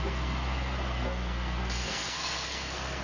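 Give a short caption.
Heavy crane truck's diesel engine running steadily.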